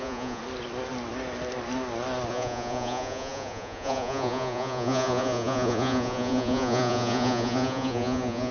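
A bee buzzing in flight, its pitch wavering up and down as it moves about, growing louder about four seconds in.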